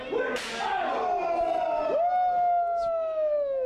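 A sharp smack, typical of a chop to the chest, about half a second in, followed by long, high-pitched 'woo' yells from the wrestling crowd: one held and slowly falling, then a second that rises sharply about two seconds in and slides steadily down in pitch.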